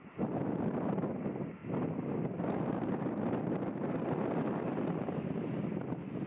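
Wind rushing and buffeting over a phone's microphone from a moving car, mixed with road noise. It dips briefly just after the start, then runs on loud and steady.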